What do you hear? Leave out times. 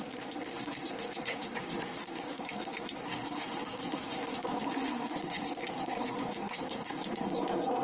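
A metal spatula stirs and scrapes coffee beans around a shallow metal pan as they roast over a propane burner, giving a dense run of small clicks and rattles.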